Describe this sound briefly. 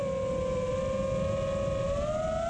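FPV drone's T-Motor Velox 1950 kV brushless motors on 6S, spinning Ethix P3 props: a whine that rises and falls in pitch with the throttle.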